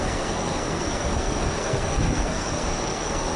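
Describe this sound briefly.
Distant aerial fireworks shells booming.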